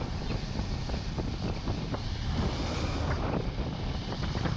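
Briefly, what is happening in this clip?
Riding a motorcycle at speed: steady wind rush and buffeting on the microphone, with the engine and road noise underneath.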